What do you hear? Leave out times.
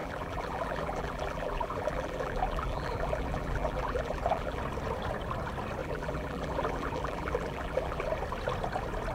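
River water flowing over a stony bed, heard with the camera underwater: a steady muffled rush full of fine bubbling crackle.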